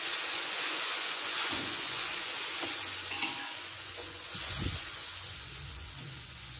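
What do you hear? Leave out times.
Blended green chilli, shallot, garlic and dried shrimp paste sizzling in hot oil in a wok, stirred with a metal spatula, being sautéed until fragrant. The sizzle starts suddenly as the paste goes in and slowly dies down, with a few light spatula knocks.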